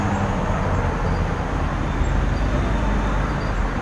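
Steady low rumble of road traffic, with the drone of vehicle engines.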